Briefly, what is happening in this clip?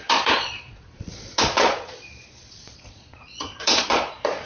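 Handling clatter.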